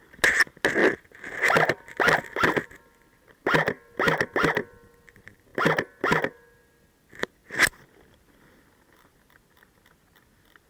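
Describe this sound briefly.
Airsoft rifle firing: sharp clacks in quick strings of shots, clustered in several volleys with pauses between.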